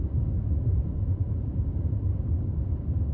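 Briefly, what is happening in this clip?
Steady road noise of a car driving at speed, heard from inside: a low rumble of tyres and engine with no change in pitch, and a faint steady whine above it.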